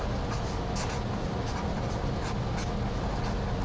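Felt-tip marker writing on a sheet of paper, a series of short strokes as letters are drawn, over a steady low hum.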